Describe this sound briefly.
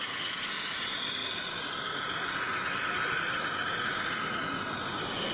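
Scale RC trucks driving: a steady high whine from their electric drives.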